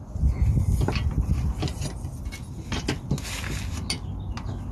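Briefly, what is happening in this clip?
Scattered light metal clicks, taps and scrapes from a square-head bolt being worked into the channel of a metal running-board step and against its mounting bracket.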